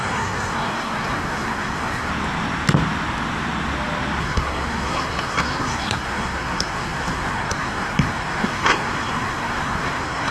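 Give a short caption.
A football being struck.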